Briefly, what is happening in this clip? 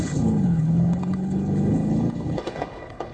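A rally-prepared Toyota FJ Cruiser's 5.7-litre V8 runs hard.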